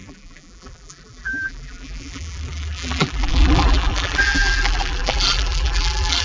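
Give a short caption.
Toyota Camry XV40 Hybrid being started from the cabin: a short beep.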